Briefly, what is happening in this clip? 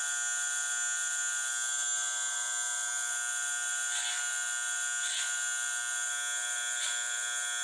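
Electric hair clippers running with a steady buzz while cutting a blunt line through straight wig hair, with a few brief louder moments along the way.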